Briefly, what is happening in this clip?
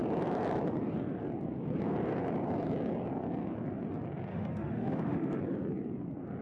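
F-16 fighter's single jet engine in afterburner, a loud roar as the jet lifts off and pulls up into a vertical climb.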